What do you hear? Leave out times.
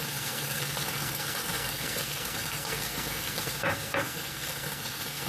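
Floured chicken pieces deep-frying in hot oil in a wok, a steady sizzle throughout.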